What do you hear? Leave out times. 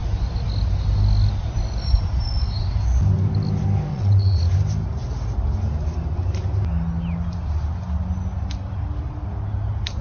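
Scissors snipping potato stems now and then, with leaves rustling, over a steady low rumble.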